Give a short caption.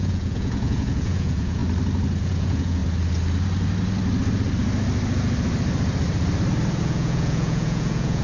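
ATV engine running under load as the quad rides along a muddy trail, its pitch rising and falling as the throttle is opened and eased off.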